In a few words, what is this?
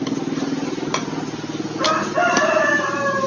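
rooster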